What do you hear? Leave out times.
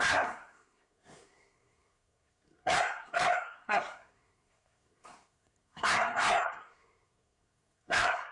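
Small dog barking loudly and repeatedly in quick bursts of two to five barks with short pauses.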